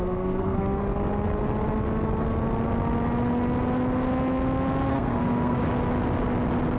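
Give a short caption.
Motorcycle engine accelerating on the highway.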